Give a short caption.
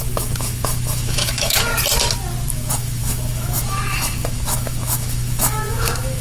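Pencil drawing on paper: a run of short scratchy strokes, over a steady low hum.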